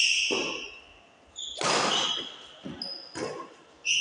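Badminton rally: rackets striking the shuttlecock with sharp cracks, several times, each ringing on in a large echoing hall, with high squeaks of shoes on the court floor about a third of half a second in and again near the end.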